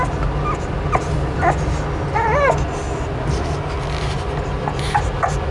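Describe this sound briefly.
Boston terrier puppy whimpering.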